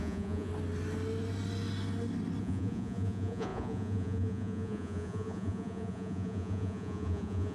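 Cat 330 excavator's diesel engine running steadily at working speed with a steady whine over it, heard from inside the cab while digging and backfilling dirt. A sharp knock sounds a little over a third of the way in and another near the end.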